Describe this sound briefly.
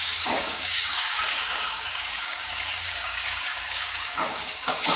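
Masala paste with tomato and onion frying in oil in a steel kadai: a steady sizzling hiss.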